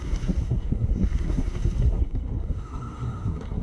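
Wind buffeting the microphone on an open boat, a loud, gusty low rumble, with water lapping and slapping against the hull. A faint steady high whine comes and goes over it.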